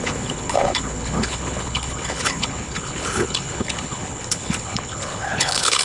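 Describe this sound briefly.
Metal spoons clicking against ceramic soup bowls and people eating and slurping soup.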